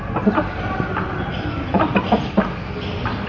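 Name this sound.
chicken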